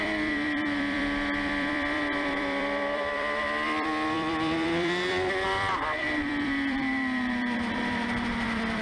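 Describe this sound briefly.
Motorcycle engine pulling hard through a run of bends.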